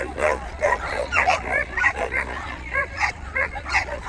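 A dog barking and yipping repeatedly and excitedly, about three short barks a second.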